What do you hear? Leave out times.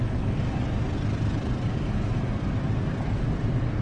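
Argo Parahyangan passenger train pulling out of the station, its coaches rolling along the track with a steady low rumble.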